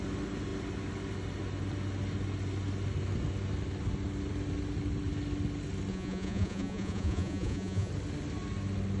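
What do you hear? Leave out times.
Lawn mower engine running steadily while mowing.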